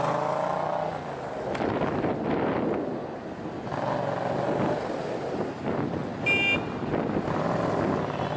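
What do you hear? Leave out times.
Yamaha MT-07's parallel-twin engine running through a Tiger full exhaust system with decat headers, heard from the rider's position while it creeps through traffic. The revs rise and fall in short pulls of the throttle, over the noise of surrounding traffic.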